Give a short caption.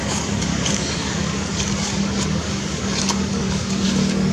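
A motor vehicle engine running steadily.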